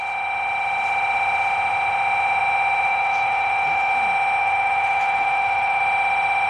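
Electric station departure bell ringing continuously with a fast, even rattling strike, signalling that the train is about to leave.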